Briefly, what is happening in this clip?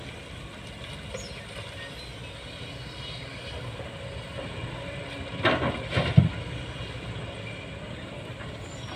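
Diesel engines of a SANY hydraulic excavator and six-wheel coal dump trucks running.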